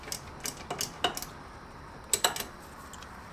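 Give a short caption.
Irregular light metallic clicks and taps from hand and tool working the top 12 mm mounting bolt out of an ATV brake caliper.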